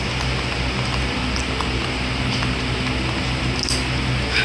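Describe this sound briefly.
Crisp crunching and crackling of a fried corn snack cone as a young monkey handles it and bites into it.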